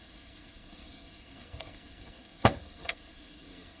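Two sharp knocks, a loud one followed by a fainter one about half a second later, over a steady rushing background.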